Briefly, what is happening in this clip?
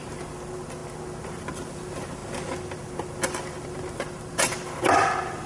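Clear plastic motorcycle windscreen being worked loose from the fairing by hand: scattered light clicks and knocks of plastic on plastic.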